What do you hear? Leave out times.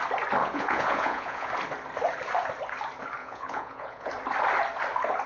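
Bathtub water sloshing and splashing as a Canada goose bathes, dipping and beating its wet wings in the water.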